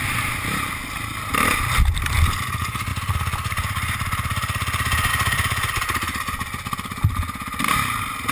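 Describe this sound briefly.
Dirt bike engine revving in repeated surges as it is ridden, rising and falling in pitch.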